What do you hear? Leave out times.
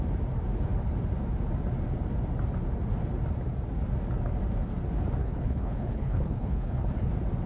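Car driving at speed, with steady, loud road noise and low wind rumble on the microphone.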